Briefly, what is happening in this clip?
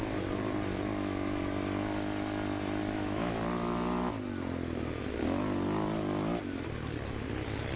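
Yamaha Warrior 350 ATV's single-cylinder four-stroke engine under hard riding, its pitch rising and falling as the throttle is worked on and off, with brief dips when it backs off.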